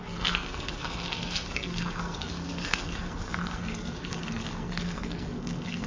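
Water poured in a steady stream from an electric kettle into a saucepan of cubed pumpkin, splashing and trickling over the pieces.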